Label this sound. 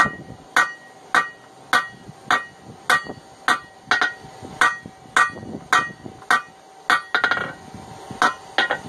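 hammer on anvil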